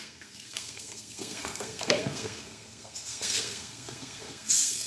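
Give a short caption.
Plastic bottles of mineral water being handled: irregular crinkling and rustling, broken by several short hisses.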